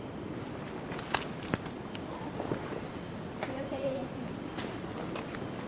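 Insects droning steadily at one high pitch, with scattered faint clicks.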